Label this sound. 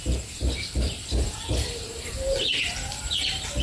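birds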